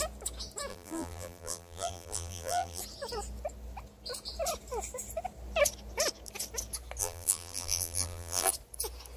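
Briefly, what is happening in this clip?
African grey parrot making her soft contented sound: a busy string of rapid clicks mixed with short squeaky calls that slide up or down.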